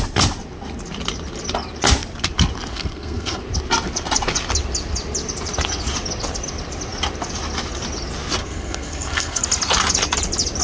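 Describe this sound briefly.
Pneumatic coil roofing nailer firing nails into asphalt shingles: sharp shots, some single and some in quick runs of four.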